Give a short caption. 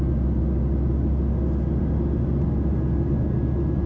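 Cabin noise of a Boeing 737-800 in flight, heard from a window seat beside the CFM56-7B engine: a steady low rumble of engine and rushing air, with a faint steady high whine above it.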